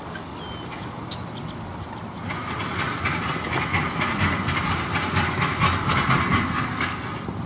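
Rapid pattering and splashing on the water, starting about two seconds in and stopping near the end: American coots rushing at each other across the surface in a territorial chase.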